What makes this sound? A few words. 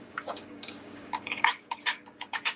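screwdriver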